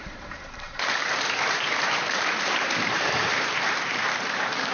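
A large audience applauding, starting about a second in and holding steady.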